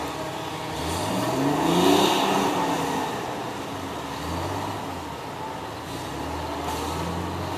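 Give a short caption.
Diesel engine of a crawler-mounted cable logging yarder running under changing load, its pitch rising and falling again and again as the winches are worked. A few sharp clanks come through the engine sound.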